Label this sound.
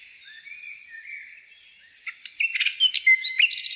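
songbird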